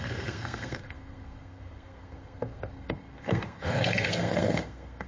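Cordless power tool spinning a T30 Torx socket to back out a taillight mounting bolt. It runs in two short bursts of about a second each, one at the start and one about three and a half seconds in, with a few light clicks between as the socket is moved.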